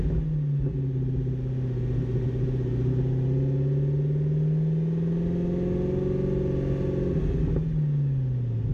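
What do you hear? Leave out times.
Audi R8's V10 engine running at a standstill, its pitch drifting slowly down and back up several times rather than holding a steady idle, with a few brief breaks.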